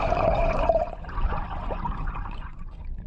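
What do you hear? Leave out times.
Water gurgling and sloshing around a handheld camera as it is dipped in and out of the water.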